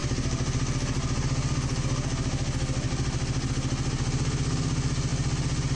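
KTM Duke 390's single-cylinder engine idling steadily. It is being run for a minute after a fresh coolant refill.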